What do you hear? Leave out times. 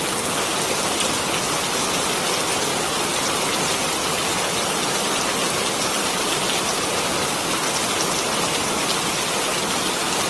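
Steady rain falling, an even hiss of many drops with scattered sharper drop hits.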